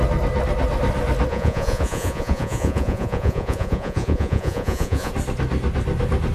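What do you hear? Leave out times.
Engine running steadily, a low rumble with a fast, even pulsing beat.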